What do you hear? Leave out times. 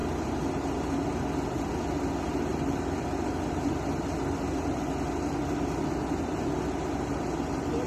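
Hyundai crawler excavator's diesel engine running steadily as the machine is driven down off a flatbed trailer.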